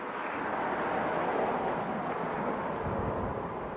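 A passing vehicle: a rushing noise that swells to a peak about halfway through, then fades.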